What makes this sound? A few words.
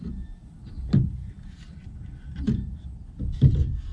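ladder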